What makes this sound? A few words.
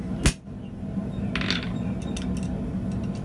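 hammer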